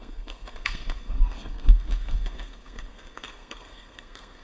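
Inline hockey play: a string of sharp clacks from sticks and puck on the hard court, with the strongest knock about two seconds in, over the rolling rumble of skate wheels.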